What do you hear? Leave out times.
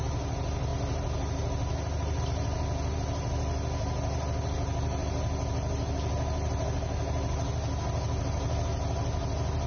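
Fishing boat's engine running steadily: a loud, even drone with steady low tones that does not change.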